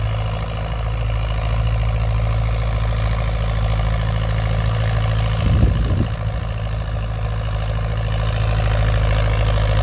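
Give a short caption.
Diesel engine of a Belarus MTZ tractor running steadily under load while tilling soil, growing louder as the tractor comes closer.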